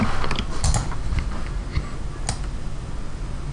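A few sharp, spaced-out clicks from a computer mouse and keyboard, the clearest about half a second in and again past halfway, over a faint low hum.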